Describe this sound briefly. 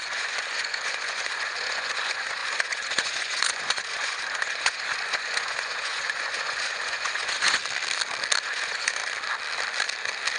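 Hot Wheels Sizzlers toy car running along plastic fat track, heard from a camera riding on the car: a steady high whir from its small electric motor, with a constant crackle of clicks and rattles.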